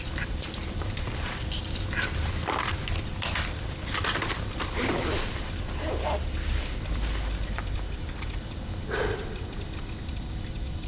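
A hand rummaging inside a small fabric shoulder bag, with rustling and many light clicks and rattles, busiest over the first half and thinning out later.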